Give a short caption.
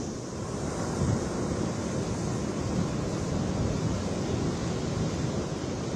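Heavy surf of a rough sea, whipped up by an approaching cyclone, breaking continuously on a rocky shore, with strong wind buffeting the microphone.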